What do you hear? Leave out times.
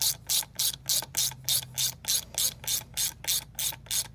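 Socket ratchet wrench clicking in short back-and-forth strokes as it drives a hex-head screw into a block wall.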